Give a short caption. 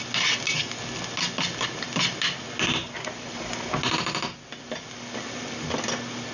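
Onion and garlic sizzling in oil in a nonstick frying pan while a spatula stirs them.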